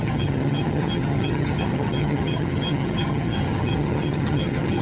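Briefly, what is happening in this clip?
Kubota DC-105X combine harvester's diesel engine and threshing machinery running under load while it cuts rice, a steady drone.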